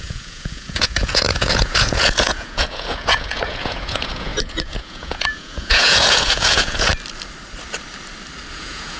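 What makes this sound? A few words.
ocean waves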